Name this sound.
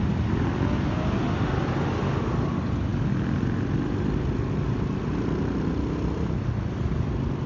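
traffic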